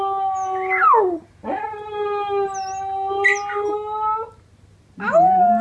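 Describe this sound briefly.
Young husky-type dog howling in a run of long howls: the first two held on a steady pitch.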